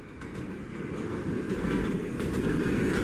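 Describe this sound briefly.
A Bombardier R62A subway train pulls into an elevated station. Its steel wheels run over the track with repeated clicking at the rail joints and brief faint wheel squeal.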